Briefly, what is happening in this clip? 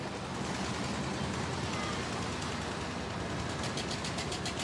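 Vintage tractor engines running as the tractors pass one after another. The most prominent is a hot-bulb Landini single-cylinder engine with a rapid, even exhaust beat.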